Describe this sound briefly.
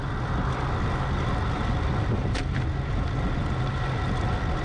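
Steady wind and road noise from a road bike in motion, heaviest in the low rumble, with a few sharp clicks.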